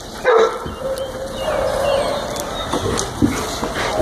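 A dog barks once, a single loud bark about half a second in, followed by quieter scattered sounds from the other dogs in the yard.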